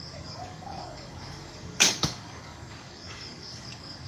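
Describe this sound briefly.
A fiberglass recurve bow is shot.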